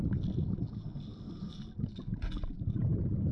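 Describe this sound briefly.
Scuba breathing heard underwater through a camera housing.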